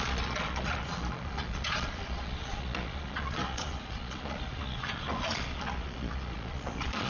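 Scattered light clicks and knocks of plastic and metal parts being handled and tried as a bolted radiator fan assembly is worked loose, with one louder knock about six and a half seconds in.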